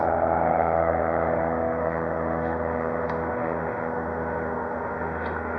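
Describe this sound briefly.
Propeller airplane climbing away after takeoff.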